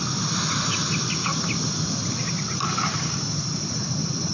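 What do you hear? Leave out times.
Crickets trilling steadily as a constant high tone.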